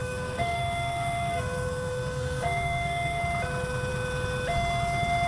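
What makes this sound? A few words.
level crossing alarm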